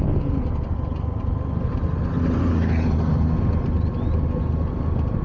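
Engine and road noise of a car driving along a paved road, a steady low rumble that swells briefly about halfway through.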